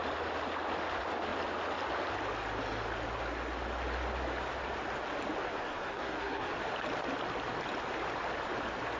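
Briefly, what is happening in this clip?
Shallow stream rushing steadily over rocks, with a few brief clicks and knocks here and there.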